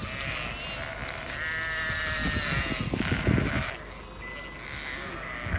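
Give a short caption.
A flock of ewes and young lambs bleating over and across each other, with many high-pitched lamb calls among lower calls.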